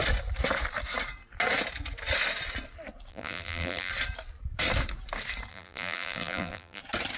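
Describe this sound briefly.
A shovel scooping and tossing crushed stone.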